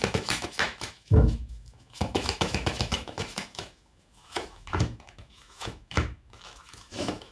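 Tarot cards being shuffled by hand: rapid runs of papery clicks and flicks, with a dull knock about a second in and sparser flicks in the second half.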